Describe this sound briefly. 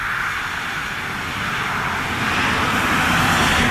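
Engine noise of a passing vehicle or aircraft.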